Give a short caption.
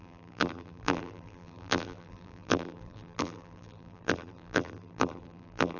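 Steel meat cleaver chopping through raw chicken onto a round wooden log chopping block.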